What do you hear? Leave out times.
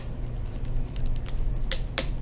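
Fingers and a small flat pry tool working at the tape over a laptop LCD panel's ribbon-cable connector: irregular small clicks and ticks, with a few sharper clicks.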